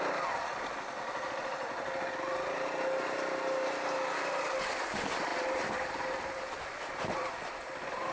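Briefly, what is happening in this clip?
KTM Duke 125 single-cylinder engine running at low speed, its revs rising and falling as the motorcycle picks its way along a muddy, rutted road.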